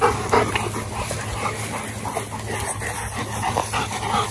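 Cane Corso dogs panting close by, with short, irregular breaths.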